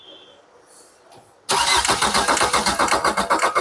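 Maruti Ciaz's 1.3-litre four-cylinder diesel engine, freshly rebuilt, cranked over by the starter motor in a fast even beat starting about two seconds in. This is the first start attempt after the rebuild, with the injectors just bled of air, and the engine is not catching.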